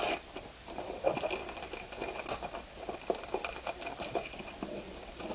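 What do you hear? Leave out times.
Gift-wrapping paper rustling and crinkling in irregular handfuls as a present is unwrapped by hand, with a few sharp clicks and knocks on the tabletop.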